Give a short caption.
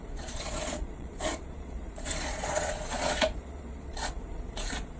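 Metal palette knife scraping and spreading thick structure paste across a plastic stencil in short, irregular strokes, with a few longer drawn-out scrapes.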